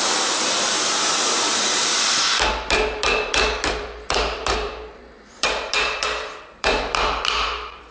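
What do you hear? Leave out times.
Hand hammer striking hot steel tong jaws on an anvil, in runs of several blows with short pauses, the anvil ringing with each strike.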